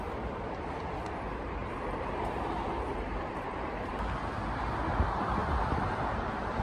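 Steady rush of road traffic from a busy multi-lane road below.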